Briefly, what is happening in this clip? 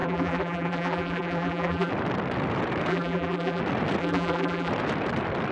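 Steady, loud rush of wind and road noise in a moving car's cabin, with the wind blowing on the microphone.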